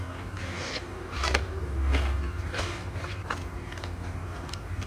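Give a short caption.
Close-miked eating sounds: crunching raw lettuce leaves and chewing a Thai noodle salad, in many short wet crunches and mouth clicks.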